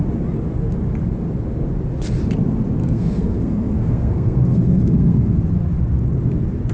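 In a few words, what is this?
ambient rumble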